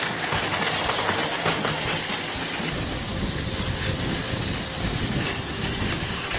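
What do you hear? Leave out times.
Battery-powered Plarail toy trains running on plastic track: small geared motors whirring and wheels clicking over the rails.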